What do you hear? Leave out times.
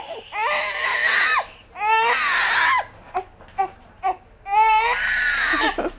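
Four-month-old baby crying hard in four long wails with short breaths between, in pain from a vaccine injection in the thigh.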